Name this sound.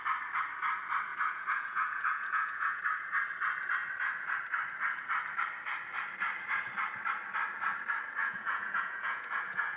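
model train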